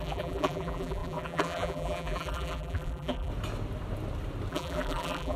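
A metal ladle stirring a pot of stew, with repeated scrapes and clicks against the pot.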